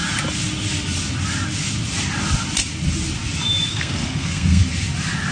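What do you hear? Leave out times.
Brinjal leaves and stems rustling and rubbing as fruits are picked by hand into a wicker basket.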